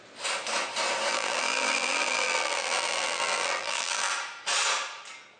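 Cordless drill driving a 2½-inch self-drilling screw into galvanized C-channel steel: a steady grinding as the drill point cuts through the steel for about three and a half seconds, followed by two short bursts near the end.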